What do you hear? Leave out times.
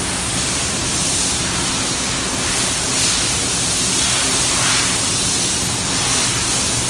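Steady rushing air noise with a faint low hum, from a large pedestal fan running in the shop.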